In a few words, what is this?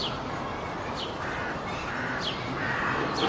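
bird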